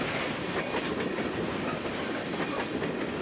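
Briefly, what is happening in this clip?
Freight train of tank cars rolling past at steady speed: a constant rumble of steel wheels on rail with a running clickety-clack.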